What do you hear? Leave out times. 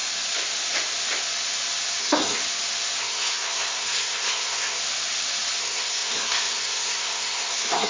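Pork chops sizzling steadily in a hot stainless steel frying pan as they are seared to seal both sides. A few short knocks.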